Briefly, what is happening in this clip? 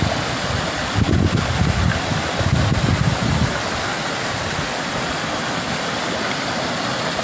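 Mountain stream running over boulders: a steady rush of water.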